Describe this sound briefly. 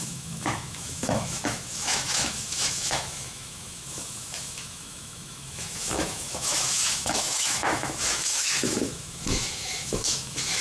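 Sneakers being put on and shuffled on a laminate floor.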